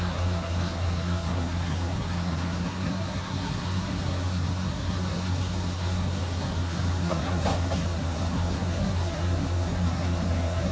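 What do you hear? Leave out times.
Heavy vehicle's diesel engine idling with a steady, even low hum.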